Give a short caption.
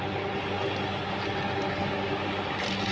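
Steady electric machine hum with a fixed low pitch, unchanging throughout.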